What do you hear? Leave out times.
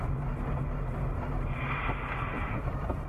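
Steady rumble of a car driving: engine and road noise, cutting in abruptly a moment in.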